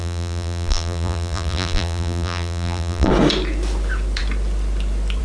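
A drink can set down on a desk with a short knock about three seconds in, after a few faint small clicks, over a steady low hum.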